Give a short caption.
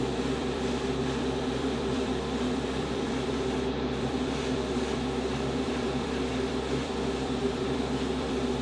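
Steady electric hum with an even hiss of air from airbrush equipment running while small plastic model parts are sprayed.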